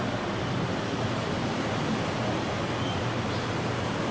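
Steady, even rushing background noise with no distinct events: indoor room ambience.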